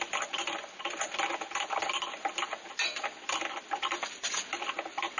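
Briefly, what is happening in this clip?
Irregular light clicking and tapping of a new steel brake line being handled and fitted under the car.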